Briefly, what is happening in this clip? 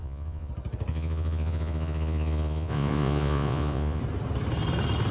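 Royal Enfield Bullet's single-cylinder four-stroke engine running under way, its low, even exhaust beat carrying steadily.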